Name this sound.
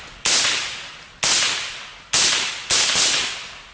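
rifle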